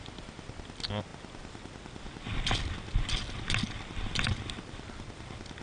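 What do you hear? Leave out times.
Spinning rod and reel handled against a chain-link fence.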